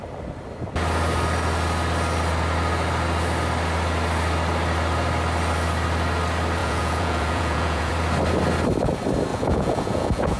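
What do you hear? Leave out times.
Tractor running steadily with an even low hum while pulling a rotary row-crop cultivator through the field.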